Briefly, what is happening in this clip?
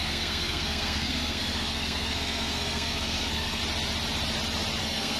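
Band sawmill running steadily, a constant low hum with a high whine, its vertical band blade sawing joar wood.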